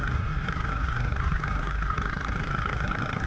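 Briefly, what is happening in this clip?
Go-kart engine running hard at speed, its pitch rising and falling with the throttle.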